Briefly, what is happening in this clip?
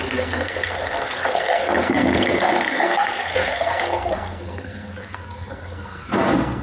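Logasa Parati ceramic toilet flushing.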